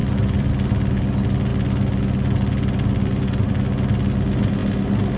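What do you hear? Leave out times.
AEG/Electrolux washing machine spinning with a carpet inside: a steady motor hum with a rumble that holds an even pitch.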